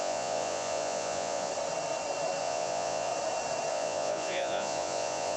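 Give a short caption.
A shop vacuum runs steadily.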